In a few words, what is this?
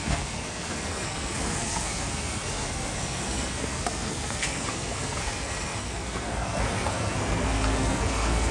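floodwater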